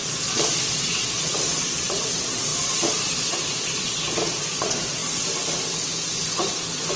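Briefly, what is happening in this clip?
Sliced onions sizzling in hot oil in a pan as they are fried toward light brown, with a spoon scraping and knocking against the pan as they are stirred.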